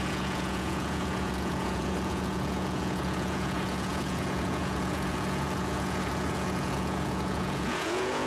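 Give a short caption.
Drag-race muscle car engines running loud and steady, with a deep, lumpy note.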